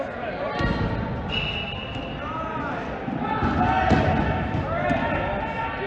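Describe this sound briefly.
Dodgeballs bouncing and thudding on a hard gym floor, repeated impacts among many players' overlapping voices and calls, echoing in a large sports hall.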